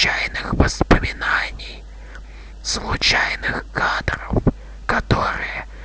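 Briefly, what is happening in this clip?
A person whispering in hushed, breathy phrases broken by short pauses, with no clear words.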